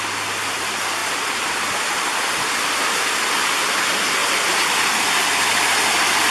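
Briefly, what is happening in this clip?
Water rushing and splashing down Twin Falls, a small rocky waterfall.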